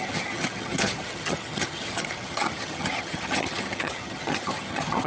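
Feathers being pulled by hand out of a freshly killed hen that has not been scalded: a string of faint, irregular ripping ticks.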